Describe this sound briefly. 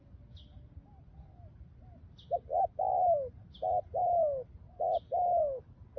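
Spotted dove giving its repeated 'gù' display coo.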